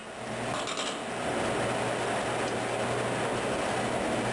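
Steady running drone of a Roper dishwasher, which is very noisy, with a low hum under it. A couple of light knocks about a second in, as a wooden spatula is lifted from a steel stockpot.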